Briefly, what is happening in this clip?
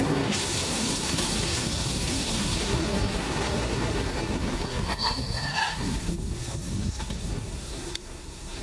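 ČD class 163 electric locomotive arriving with its train of coaches.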